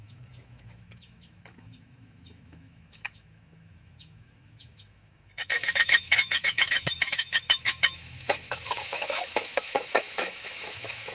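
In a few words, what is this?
frying food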